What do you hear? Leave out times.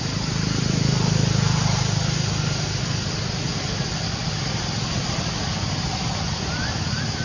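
Outdoor ambience.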